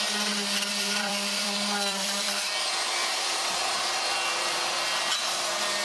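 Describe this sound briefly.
Fein oscillating multi-tool buzzing as its blade trims hardwood dowel plugs flush with the wood, its pitch wavering as it cuts, over the steady running of a shop vacuum held at the blade to pick up the sawdust.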